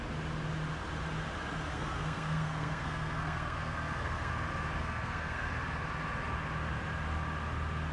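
Outboard motors on a dive boat running steadily at cruising speed, a low even drone over the rush of the wake and passing water.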